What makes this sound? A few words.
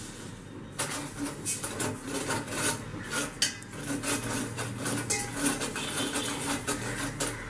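spoon in pan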